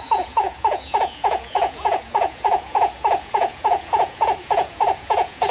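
Great blue turaco calling: a long run of loud, evenly spaced notes, about three or four a second, slowing slightly and stopping shortly before the end.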